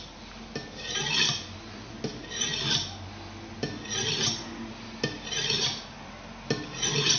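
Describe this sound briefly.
Steel blade of a Kai Shun kitchen knife drawn again and again across the unglazed ceramic ring on the bottom of a mug.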